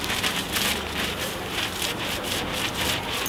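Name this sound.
paint roller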